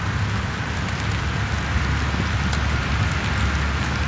McKinley St NW, Ramsey, MN, USA - Ramesy - Staples Subdivision
Recording made next to the Staples Subdivision rail road tracks in Ramsey, Minnesota. One train goes by during the recording. It was a rainy March day and the recorder was being sheltered by a cardboard box so the sound of the rain on the box can be heard aas well as drops falling on the windscreen. This location is adjacent to a garbage truck depot as well as a gravel pit so noises from that can also be hear. Nearby Highway 10 traffic can be heard as well.
This was recorded with a Zoom H5